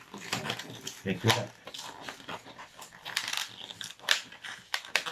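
Long yellow latex modelling balloon being twisted and squeezed by hand, giving a string of short rubbery squeaks and rubs as a section is turned and tucked in.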